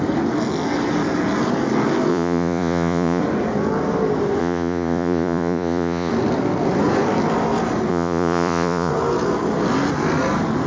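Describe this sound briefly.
A pack of BriSCA F1 stock cars racing, several engines running hard at once, their overlapping pitches rising and falling as the cars lap and pass.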